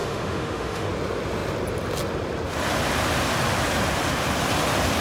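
Ocean surf washing over a rocky shore, with wind rumbling on the microphone. A little under three seconds in, the surf becomes suddenly louder and fuller.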